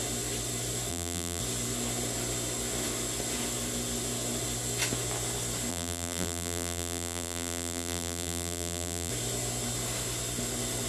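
Steady low electrical hum with a faint high hiss, under soft rustling of cloth as a stuffed cushion insert is pushed into its fabric cover.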